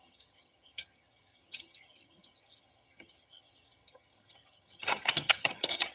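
Lego plastic parts clicking as the brick-built helicopter model is handled: a few single clicks, then about a second and a half of rapid clicking and clattering near the end as the model is brought down onto the desk.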